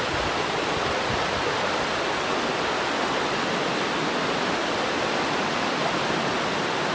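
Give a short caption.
Shallow river rapids rushing over a rocky bed: a steady, unbroken rush of water.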